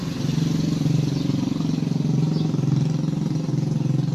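A small engine idling steadily: a low, even hum with a fast regular pulse that does not change pitch.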